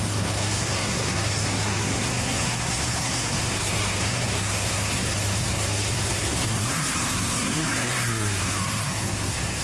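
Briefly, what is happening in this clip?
1991 Chevy pickup's 350 V8 idling steadily, revved up and back down briefly a few times.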